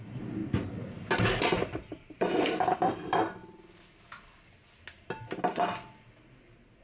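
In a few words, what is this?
dishes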